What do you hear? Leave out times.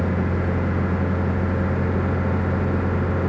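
Mercedes-Benz W115 240D's four-cylinder diesel engine running at a steady cruising speed, heard from inside the cabin together with tyre and road noise: an even, low drone that holds constant throughout.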